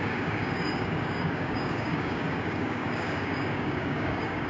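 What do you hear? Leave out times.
Steady background hum and hiss of room noise.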